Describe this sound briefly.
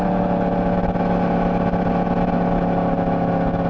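Sport motorcycle engine running at a steady cruise, heard from on the bike.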